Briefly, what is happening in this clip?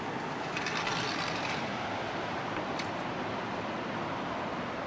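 Steady rushing of a mountain river's rapids, an even wash of water noise.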